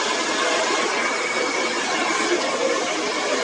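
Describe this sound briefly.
Handheld hair dryer running steadily as hair is blow-dried straight over a brush; its rushing air grows louder in a few stretches.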